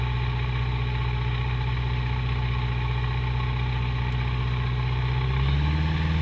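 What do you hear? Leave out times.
Light aircraft's piston engine and propeller running steadily.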